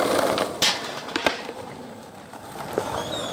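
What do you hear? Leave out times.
Skateboard wheels rolling over rough concrete, the rolling swelling and easing as the skater pushes. Several sharp clacks of the board cut through it.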